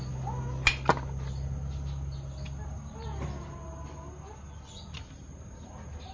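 Two sharp metallic clicks about a quarter second apart, a little over half a second in, as a small drum-brake adjuster part is handled and greased. A few fainter clicks follow, with faint chirps over a low steady hum.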